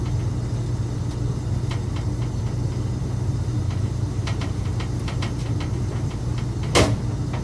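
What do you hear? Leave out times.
Light clicks and taps of a red silicone basting brush and a glass bowl of olive oil being handled while oil is brushed onto bread slices on a wire rack, over a steady low hum.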